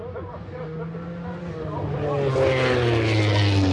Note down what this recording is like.
british motorcycle grand prix 2007 ... motogp race ... one point stereo mic to minidisk ...